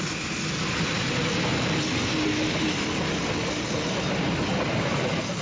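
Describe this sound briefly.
Indonesian passenger train hauled by a diesel-electric locomotive passing close by: a low, steady engine drone over the noise of the coaches' wheels running on the rails.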